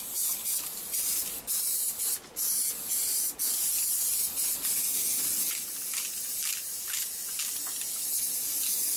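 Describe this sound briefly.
Aerosol spray-paint cans spraying in bursts.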